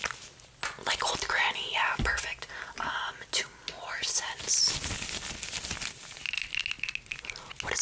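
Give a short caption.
Close-up whispering with short pauses, mixed with occasional small clicks and taps as glass perfume bottles are handled in gloved hands.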